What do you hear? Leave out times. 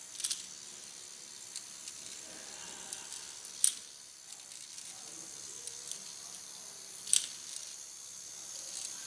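Battery-powered Zoids Wild Liger walking toy running: its small motor whirring steadily and high.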